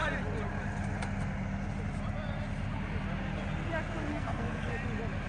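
Engine of a Volvo BV 202 tracked carrier running steadily under load as it crawls through deep mud, a constant low drone.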